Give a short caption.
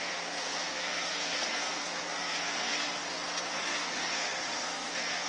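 Sailboat's motor running steadily, with a faint steady hum under a constant rushing hiss of wind and water.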